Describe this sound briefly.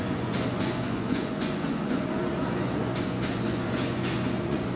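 JR East 185 series and 651 series electric express trains pulling out of a station platform: a steady hum with several held low tones over the rumble of the cars rolling past.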